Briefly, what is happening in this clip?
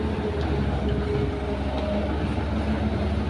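Diesel engines of a crawler excavator and a small Isuzu dump truck running steadily, with a droning whine and a few sharp knocks.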